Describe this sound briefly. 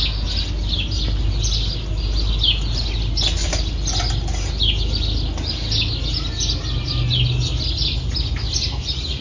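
Small birds chirping over and over above a low steady rumble.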